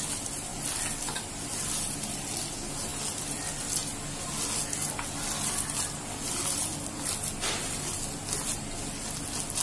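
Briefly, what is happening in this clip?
A hand squeezing and mixing coarsely ground chana dal paste with chopped onion and chilli in a steel bowl: a soft, crackly squishing with many small clicks, over a low steady hum.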